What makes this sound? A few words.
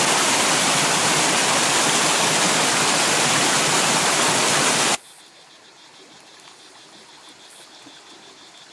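stream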